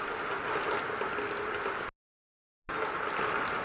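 Steady rain falling, an even hiss. It breaks off into complete silence for just under a second a little after halfway, then carries on.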